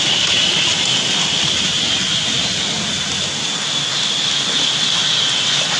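Steady outdoor ambience: a continuous high, even hum over a low background hiss, with a few faint ticks.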